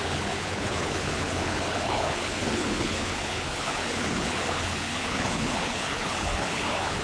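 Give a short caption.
A pressure-washer lance fires a high-pressure jet of water against the painted panels and wheel of a truck cab, making a continuous hiss of spray.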